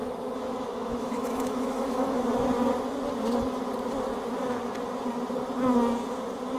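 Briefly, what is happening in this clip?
A honey bee swarm buzzing steadily right at the microphone, as masses of bees crawl and fly around the entrance of a hive box they are walking into. The hum is even, with a low droning pitch and an overtone above it.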